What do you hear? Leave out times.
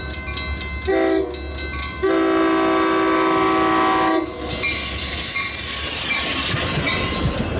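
Metra commuter train's multi-chime air horn sounding the grade-crossing signal over the steady dinging of the crossing bell.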